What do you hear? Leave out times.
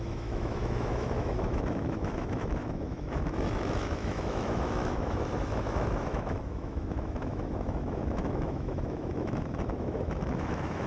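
Motorcycle engine heard from an onboard camera at riding speed, its pitch rising and falling repeatedly as the rider accelerates, backs off and changes gear, with wind rushing over the microphone.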